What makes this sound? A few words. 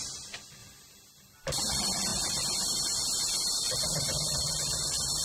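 hum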